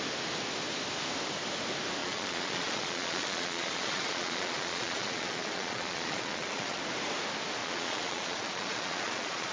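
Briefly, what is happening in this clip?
Ocean surf washing on the shore as a steady, even hiss.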